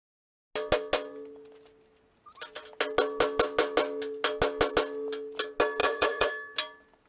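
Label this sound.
hammer on steel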